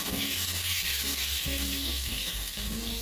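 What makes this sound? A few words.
frying pan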